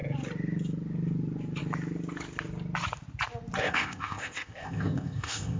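Small motorbike-type engine of a homemade four-wheel buggy idling steadily, then running less evenly after a sharp click about halfway through, as the driver works the gear lever.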